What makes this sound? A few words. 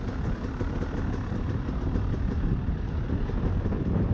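engine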